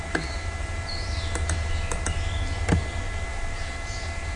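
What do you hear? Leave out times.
Irregular clicks of a computer keyboard and mouse over a steady low hum.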